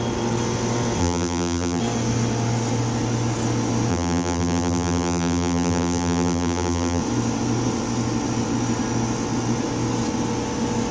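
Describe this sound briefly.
A steady mechanical hum with an airy hiss, like a running fan motor.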